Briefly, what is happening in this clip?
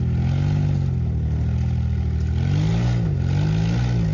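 Jeep Wrangler JK's engine working at crawling speed as the Jeep climbs over boulders, its pitch rising and falling in four short throttle blips.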